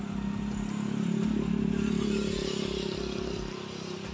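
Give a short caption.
A motor vehicle passing close by.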